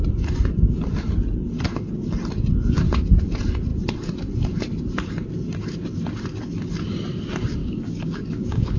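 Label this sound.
trading cards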